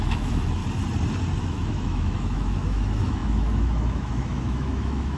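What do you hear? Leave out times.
Street background noise: a low rumble of road traffic, with a few faint clicks.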